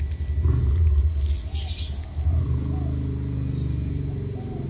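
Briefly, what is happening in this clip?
A low, uneven rumble.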